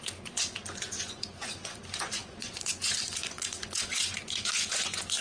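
Foil wrapper of a Pokémon TCG booster pack crinkling and being torn open by hand: a run of short sharp crackles that grows denser in the second half.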